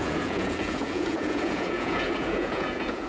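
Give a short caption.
Class 35 Hymek diesel-hydraulic locomotive D7017, with its Maybach V16 engine, working a passenger train away from the station. Its low engine drone grows steadily louder as it approaches.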